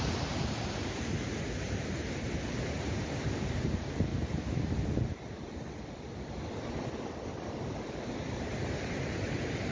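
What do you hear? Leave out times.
Continuous rushing outdoor noise of wind and a fast, white-water mountain river.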